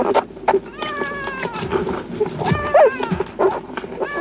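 Newborn dingo pups whining and squealing in the den: a series of short high cries that fall in pitch, the loudest about three seconds in.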